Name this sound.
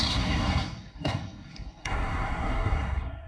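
sandal slap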